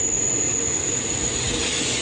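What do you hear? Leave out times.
Diesel-hauled passenger train pulling slowly into the station.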